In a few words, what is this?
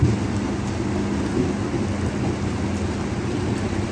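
thunderstorm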